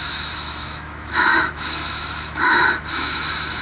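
A woman sniffing twice through her nose, each sniff short and a little over a second apart, as she smells a scented wax bar.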